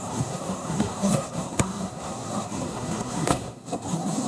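Cut apple chunks being tipped and pushed into a ceramic slow-cooker crock: a continuous clatter with a few sharper knocks.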